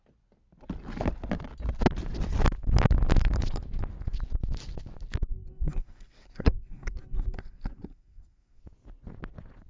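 Clip-on lavalier microphone being handled and fastened to a shirt: loud rubbing, scraping and clicking of fabric and clip against the mic, with heavy low rumble. It starts about half a second in, is loudest for the next several seconds, then thins out, with one more flurry near the end.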